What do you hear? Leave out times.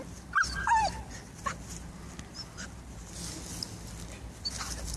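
Two dogs at play, a Bouvier des Flandres puppy and a Cavalier King Charles Spaniel.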